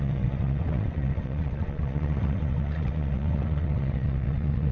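Twin-turbocharged big-block Chevy V8 of a 1966 Chevelle running under way, a steady low rumble.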